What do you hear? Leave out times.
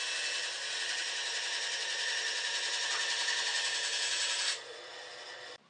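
Electric power tool motor running in several short stretches.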